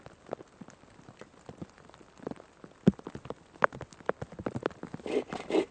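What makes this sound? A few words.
hand saw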